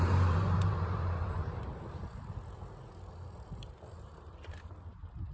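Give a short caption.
Road traffic on a town street: cars going by.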